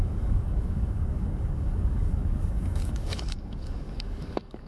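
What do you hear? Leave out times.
Low, steady rumble of a car's engine and tyres at slow driving speed, picked up from inside the car.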